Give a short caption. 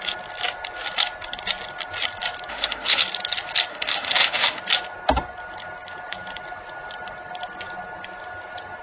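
Stickerless QiYi Valk 3 speedcube being turned fast, its plastic layers clicking and clattering in quick runs like typing.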